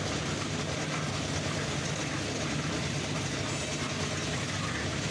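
Trailer-mounted concrete mixer with loading hopper running: its motor and turning drum make a steady, loud mechanical noise.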